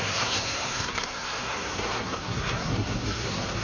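1/10 electric 2WD off-road RC buggies racing on a dirt track: electric motors whining up and down in pitch as throttle comes on and off, over a steady low rumble of track noise.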